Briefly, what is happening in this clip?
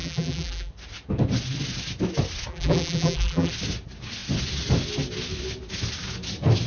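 Hand sanding the stool's wooden legs: rough back-and-forth rubbing strokes.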